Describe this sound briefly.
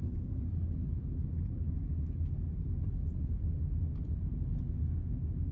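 Steady low road and engine rumble inside a moving car's cabin.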